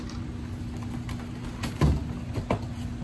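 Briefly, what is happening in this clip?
Handling noise as a sneaker is reached for and taken down from a shelf of plastic shoe boxes: scattered light clicks and knocks.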